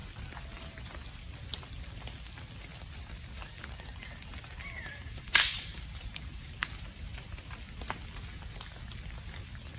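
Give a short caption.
Wood campfire of branches burning, with about five sharp, loud pops and cracks at irregular intervals.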